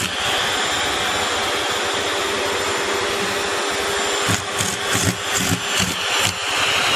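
Vacuum cleaner running with a steady hiss and hum. From about four and a half seconds in, a quick run of irregular knocks and scrapes sounds over it, then the steady running continues near the end.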